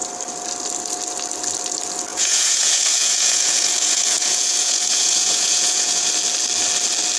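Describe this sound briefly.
Coconut oil in a steel pan sizzling softly around frying coriander seeds, shallots and garlic.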